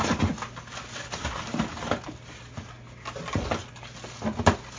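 Rustling and irregular clicking as packaged fishing lures are handled and rummaged through in a cardboard shipping box, with a sharper knock near the end.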